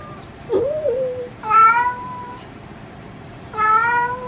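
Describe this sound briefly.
Domestic cat meowing over and over: about five short, chatty meows that bend in pitch.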